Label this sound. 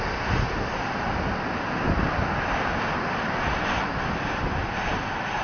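ocean waves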